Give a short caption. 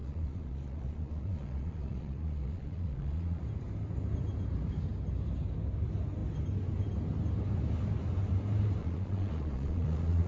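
Enclosed autorack freight cars of a CSX train rolling past.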